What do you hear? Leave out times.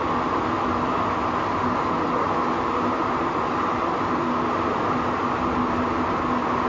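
Montreal metro Azur (MPM-10) rubber-tyred train running at speed, heard from inside the car as a steady loud rumble with a steady hum.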